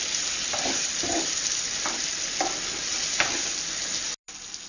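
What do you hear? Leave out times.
Diced potatoes, peppers, onion and tomatoes sizzling in a granite-coated frying pan while a spoon stirs them, with scattered knocks of the spoon against the pan.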